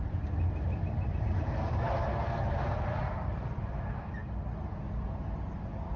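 A vehicle passing by, its noise swelling to a peak about two seconds in and fading again, over a steady low rumble.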